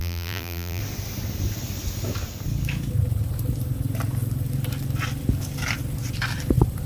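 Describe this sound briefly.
Wood fire burning under a large wok, with a low steady rumble and scattered, irregular crackles and snaps from the burning firewood.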